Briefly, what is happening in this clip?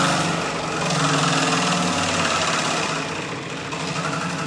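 Large prize wheel spinning, its pointer ticking rapidly over the pegs in a fast, dense run. The sound starts abruptly as the wheel is spun and slowly fades as the wheel loses speed.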